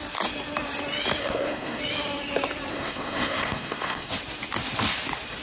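Feathers being plucked by hand from a small bird, with a few sharp clicks and soft rustling, and a fly buzzing steadily for about two seconds about half a second in.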